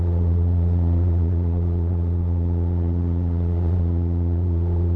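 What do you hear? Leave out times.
Cessna 172's piston engine and propeller running at steady power during the climb after takeoff, a deep, unchanging drone heard from inside the cabin.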